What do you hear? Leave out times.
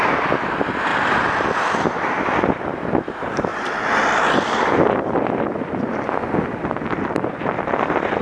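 Wind rushing over a bicycle-mounted camera's microphone while riding in traffic, mixed with road and engine noise from vehicles alongside.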